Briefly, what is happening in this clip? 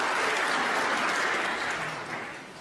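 Snooker arena audience applauding a shot.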